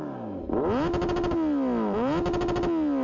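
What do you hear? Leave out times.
Kawasaki Z900's 948 cc inline-four, fitted with a full-system aftermarket exhaust, being free-revved at a standstill. It gives a few quick blips.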